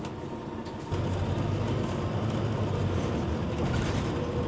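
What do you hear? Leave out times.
Cabin noise of a Wright Gemini 2 double-decker bus heard from a passenger seat.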